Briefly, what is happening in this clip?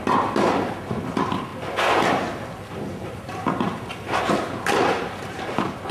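Tennis rally.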